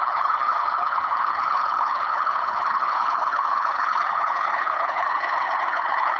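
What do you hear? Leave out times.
OO gauge Class 37 model diesel locomotive running along the track onto the turntable: a steady noise from its motor and wheels on the rails.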